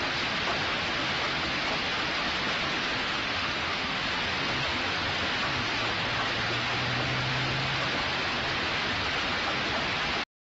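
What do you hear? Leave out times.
Heavy hail and rain pelting the ground in a dense, steady hiss, loud enough to nearly overload the recording.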